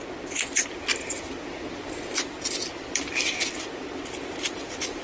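Carving knife cutting into a small piece of lime wood: faint, irregular short cutting rasps and sharp little clicks as the blade bites and chips break off.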